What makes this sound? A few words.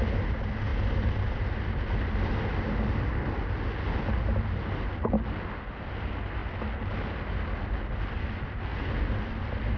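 wind noise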